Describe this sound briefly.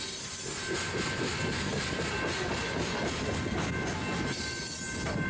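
Coal train cars rolling steadily past on a curve, with a continuous high-pitched squeal of wheel flanges against the curved rail over the rolling noise.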